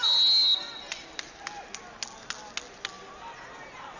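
A referee's whistle gives one short, shrill blast as a takedown is awarded in overtime of a folkstyle wrestling match. It is followed by a run of about eight sharp claps, roughly three a second, over crowd chatter.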